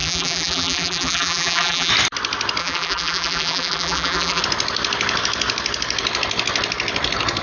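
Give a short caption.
A small motor's steady, rapid mechanical clatter runs throughout.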